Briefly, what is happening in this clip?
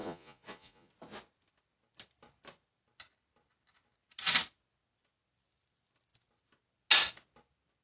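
Metal-on-metal clicks and clinks of steel bolts and a socket tool being handled and started in the aluminium case of a VW 09G automatic transmission.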